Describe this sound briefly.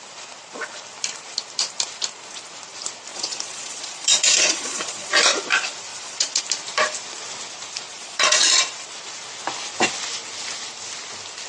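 Masala gravy sizzling in a non-stick frying pan while cooked green peas are tipped in from a steel container. The steel clinks and knocks against the pan several times, and a wooden spatula scrapes and stirs the peas into the gravy.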